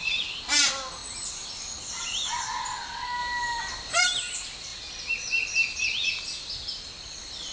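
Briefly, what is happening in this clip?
A peacock giving loud calls again and again, mixed with roosters crowing and wild songbirds chirping and trilling, over a steady high-pitched drone.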